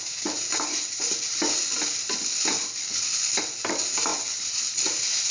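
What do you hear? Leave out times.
Chopped onion, shallots, tomato, green chillies and soy chunks sizzling in oil in a metal pan while a spatula stirs and scrapes them in quick, repeated strokes.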